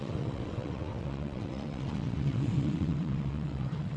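Storm Chaser's RMC hybrid coaster train rumbling along its steel track, getting louder about two and a half seconds in.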